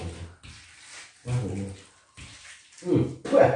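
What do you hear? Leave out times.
Speech: short spoken phrases and voice sounds from people in a small room, in several bursts.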